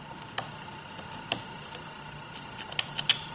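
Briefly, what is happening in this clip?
Hand assembly with a screwdriver on an HDPE plastic robot base plate: scattered clicks and small knocks of tool and parts.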